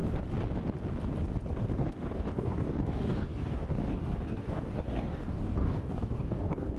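Steady wind buffeting on a GoPro Hero 3's microphone while a Honda CBF500 motorcycle is ridden at road speed: a dense low rumble with no clear engine note.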